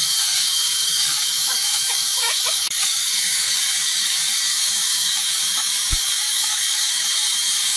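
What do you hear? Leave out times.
Chainsaw running and cutting into a log, played back at double speed so it sounds like a steady, high-pitched buzz.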